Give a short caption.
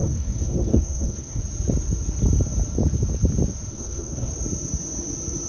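Steady high-pitched drone of insects.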